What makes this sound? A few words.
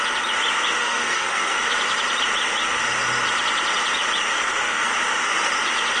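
machine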